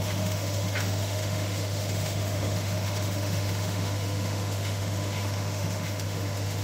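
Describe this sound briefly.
Sparge water pumped through a tube, splashing off a spoon deflector onto the grain bed in a mash bag: a steady splashing trickle during the sparge of an all-grain brew. A steady low hum runs underneath.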